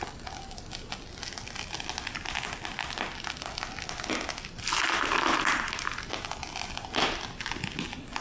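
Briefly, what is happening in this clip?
Plastic piping bag crinkling and crackling as it is squeezed, with the whipped cream filling squishing out.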